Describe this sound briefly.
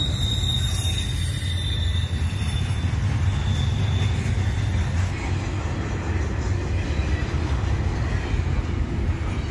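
Double-stack intermodal freight train rolling past at close range: a loud, steady rumble of container cars on the rails.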